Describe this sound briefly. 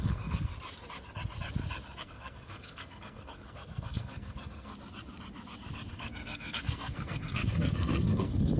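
Dog panting as it walks.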